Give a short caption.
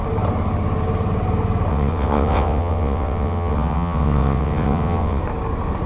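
Motorcycle engine running steadily on a gravel dirt road, with tyre and wind noise, heard from the rider's seat.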